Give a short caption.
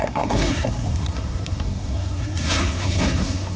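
A rubber cable grommet and wiring harness being pushed and twisted into the firewall hole by hand: scattered rubbing and rustling.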